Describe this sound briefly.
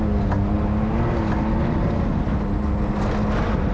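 Can-Am Maverick X3 turbocharged three-cylinder side-by-side engine running under way, its pitch rising and falling with the throttle.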